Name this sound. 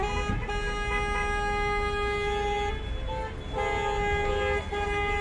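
car horn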